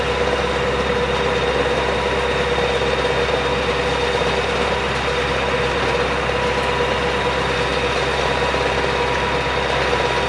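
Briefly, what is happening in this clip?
Distant farm tractor engine running at a steady speed as it pulls a field implement across tilled ground: an even drone with a steady hum.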